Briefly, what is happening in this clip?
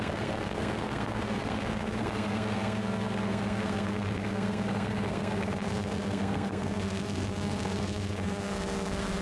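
Quadcopter drone's electric motors and propellers humming steadily, the pitch wavering a little as it manoeuvres, with wind buffeting the microphone.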